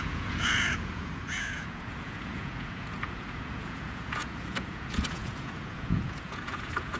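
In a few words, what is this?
magpie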